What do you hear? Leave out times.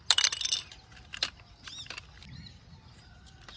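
Hands handling a plastic toy tractor, its remote control and a cardboard box: scattered sharp plastic clicks, taps and short rustles, over a low steady background rumble.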